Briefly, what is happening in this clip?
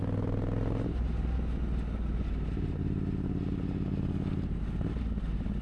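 Triumph Speed Twin 1200's parallel-twin engine under way, rising in pitch as the bike accelerates and dropping back at gear changes.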